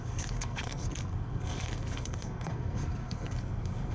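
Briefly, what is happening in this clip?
Trading cards being handled and flipped through: irregular light clicks, snaps and scrapes of card stock, over a steady low hum.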